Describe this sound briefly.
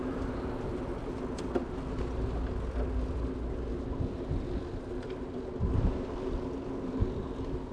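Traffic and road noise heard from a moving bicycle, with a steady hum and low rumble.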